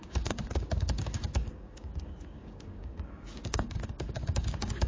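Typing on a computer keyboard: two quick runs of key clicks with a sparser pause of about two seconds between them.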